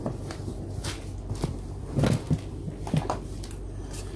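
Packaging being handled: soft rustles and scattered light knocks of a cardboard box and a plastic-wrapped paper booklet, with one louder rustle a little past two seconds in.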